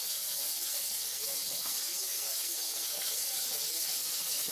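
Chicken legs sizzling steadily in hot oil in a frying pan, with one small click near the end.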